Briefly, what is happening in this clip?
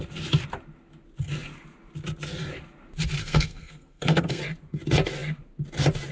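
Kitchen knife slicing and dicing a yellow bell pepper on a plastic cutting board.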